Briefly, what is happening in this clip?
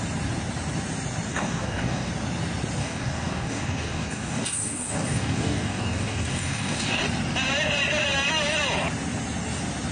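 Diesel engine of a loaded sugarcane truck running at low speed as it creeps onto the unloading platform, over a steady din of sugar-mill machinery.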